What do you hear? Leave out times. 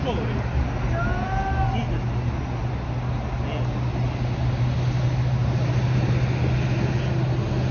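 Street traffic rumble with low, indistinct voices of people talking nearby.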